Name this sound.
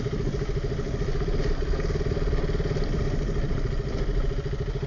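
motorcycle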